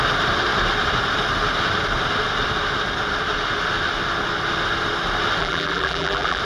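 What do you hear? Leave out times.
Motorcycle riding at speed on an open road, heard from the bike itself.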